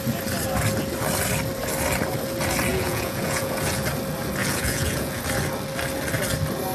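Flow abrasive waterjet cutting plate: a loud, steady hiss of the high-pressure jet, with a thin steady tone running under it.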